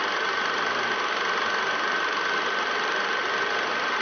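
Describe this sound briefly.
8mm film projector running: an unbroken mechanical whir with a constant high-pitched tone.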